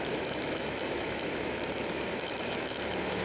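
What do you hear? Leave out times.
Buell 1125R's V-twin engine under way, mostly buried under steady wind and road rush on the microphone.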